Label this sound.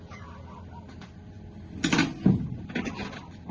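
vehicle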